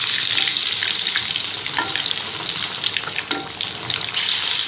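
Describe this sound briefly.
Marinated fish pieces deep-frying in hot oil in a pan.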